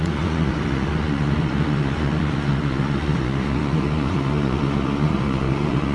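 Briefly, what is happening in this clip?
Steady engine and road noise of a Ford F-350 pickup driving, heard from inside the cab.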